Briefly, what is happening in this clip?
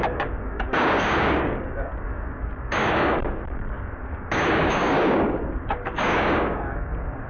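Semi-automatic PPS-43 in 7.62×25mm Tokarev firing about a dozen single shots at uneven intervals, some in quick pairs. Each shot is very loud and echoes off the walls of an indoor range.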